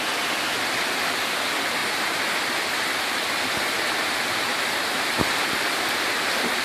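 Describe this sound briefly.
Heavy rain pouring down in a steady downpour, a flash-flood cloudburst. A few short sharp taps stand out.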